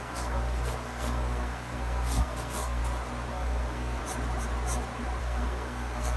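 Pencil lead scratching on sketchbook paper in short, faint strokes, coming in small clusters with pauses between. A steady low hum runs underneath, and there is one soft bump a little under two and a half seconds in.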